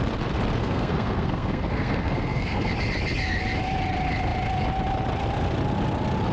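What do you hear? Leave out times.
Racing kart's engine heard from onboard at speed.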